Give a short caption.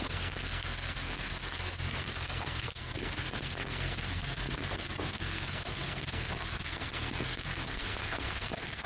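Waterfall splashing: a steady hiss of falling water dotted with many small, irregular droplet ticks, over a low rumble.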